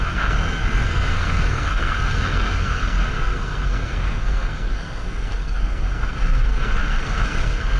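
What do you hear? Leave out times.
Motorcycle riding on a dirt road, heard through the rider's own camera: steady wind rumble on the microphone over the muffled engine and road noise.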